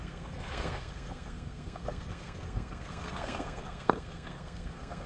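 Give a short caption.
Steady low rumble of wind on the microphone.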